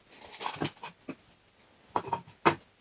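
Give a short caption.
Plastic parts, a vacuum hose tube and a plastic bottle, being picked up, handled and set down on a plywood board.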